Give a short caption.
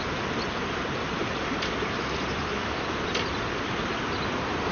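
Steady outdoor summer ambience of insects buzzing.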